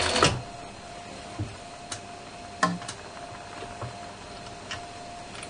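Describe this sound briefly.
Industrial sewing machine stitching through quilted fabric in short runs.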